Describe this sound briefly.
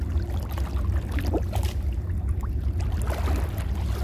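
Shallow creek water sloshing and trickling around someone wading, over a low rumble.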